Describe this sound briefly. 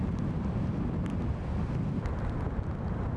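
Strong wind buffeting the microphone in a steady low rumble with scattered small crackles, over the wash of heavy storm surf breaking on the beach.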